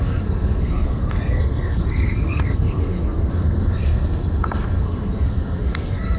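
Birds calling by the shore: a few short sharp calls about one, four and a half and six seconds in, and some wavering higher calls around two seconds in and near the end. Beneath them runs a steady low rumble.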